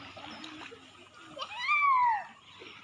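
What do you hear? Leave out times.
Shallow sea water splashing and lapping as children swim.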